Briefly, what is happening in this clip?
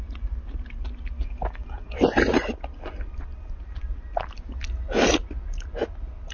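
Close-miked slurping and chewing of spoonfuls of a milky jelly dessert.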